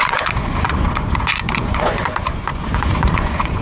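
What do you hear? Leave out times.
Mountain bike ridden hard over a rough dirt course, heard from a camera on its handlebars: dense, irregular rattling and knocking of the bike over the bumps, with tyre noise over a steady hiss.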